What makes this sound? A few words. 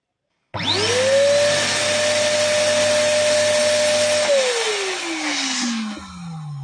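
balloon pump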